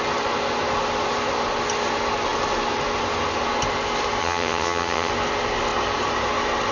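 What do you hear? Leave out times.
Steady hum and hiss of a pancake cooking in a nonstick frying pan on an induction hob, with a few light clicks from the spatula.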